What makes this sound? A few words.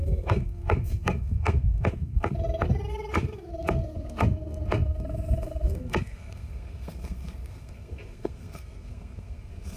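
knife chopping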